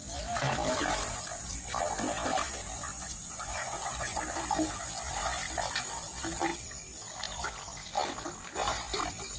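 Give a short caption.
A hooked fish splashing and thrashing at the water surface in irregular bursts as it is played on a fishing rod.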